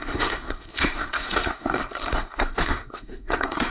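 A folded paper product leaflet being unfolded and handled close to the microphone: irregular crisp crinkles and rustles, with a few louder snaps of the paper.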